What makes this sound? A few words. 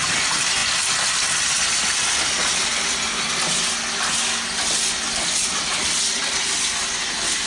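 tap water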